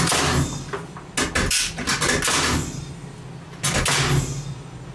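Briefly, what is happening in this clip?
Pneumatic nail gun driving nails into wood framing blocks and shims: a dozen or so sharp shots at irregular intervals, some in quick pairs.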